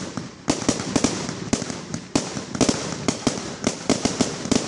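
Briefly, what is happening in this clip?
Fireworks going off in rapid succession, many sharp cracks and pops crowding one another.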